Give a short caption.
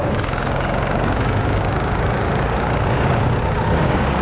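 Go-kart's small petrol engine running at speed, heard from on board, its note rising and falling as the kart accelerates and eases off through the corners.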